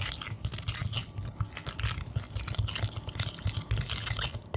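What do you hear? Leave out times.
A plastic spoon stirring a wet spice-and-oil paste in a glass bowl.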